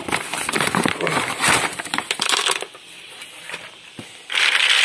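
Dry dog kibble rattling and clicking in a plastic slow-feeder bowl, with a bag crinkling: a dense run of sharp clicks and crackles. It goes quiet for a moment, then a loud steady hiss starts near the end.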